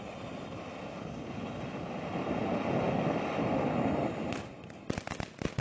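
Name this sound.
firework fountain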